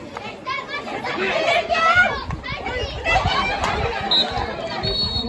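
Many voices of junior hockey players and spectators shouting and calling over one another, children's voices among them, getting louder about half a second in.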